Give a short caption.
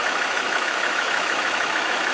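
A UK railway level crossing in operation.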